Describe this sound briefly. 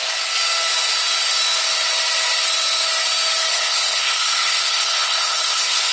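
Electric wood router running at full speed.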